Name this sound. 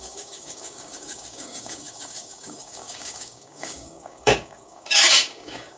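spice shaker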